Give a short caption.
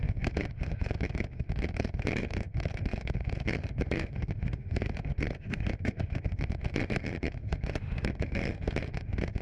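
Steady wind rumble buffeting the microphone, with tyre and trail noise from a bicycle rolling along under way.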